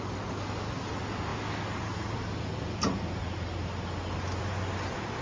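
A road vehicle's engine hums low and steady, then stops about five seconds in, over a steady rush of water from a small waterfall. A single brief click comes about two and a half seconds in.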